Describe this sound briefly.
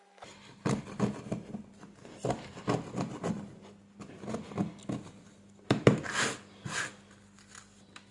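Hands working on a flashlight battery pack.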